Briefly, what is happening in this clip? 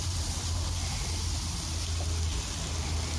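Wind rumbling on the microphone.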